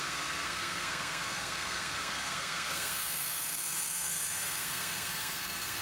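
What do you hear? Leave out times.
Large sawmill band saw and its log carriage running, a steady loud mechanical noise.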